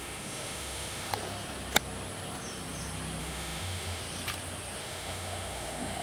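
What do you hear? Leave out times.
Steady high-pitched insect chirring in the background.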